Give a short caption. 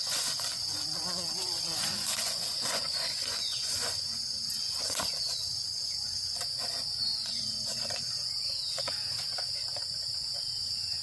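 A steady, high-pitched chorus of insects droning without a break. Scattered clicks and knocks sound over it.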